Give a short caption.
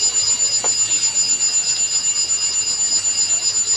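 A faint, steady, high-pitched whine made of several pure tones.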